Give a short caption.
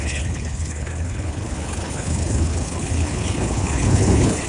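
Small go-kart engines running as karts lap the track, the sound swelling as a kart passes close.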